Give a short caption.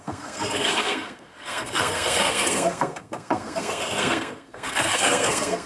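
Hand jointer plane cutting along the edges of two boards clamped together.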